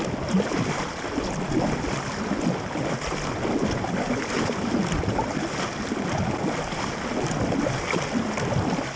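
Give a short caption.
Paddle strokes and water splashing and lapping against an inflatable packraft being paddled.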